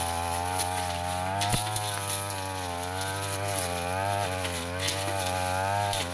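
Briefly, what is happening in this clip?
Yasuka brush cutter engine running at high revs while its blade cuts dense ferns.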